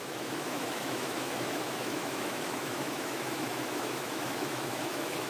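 Stream water flowing: a steady, even rush.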